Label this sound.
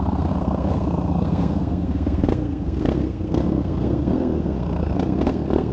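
ATV engine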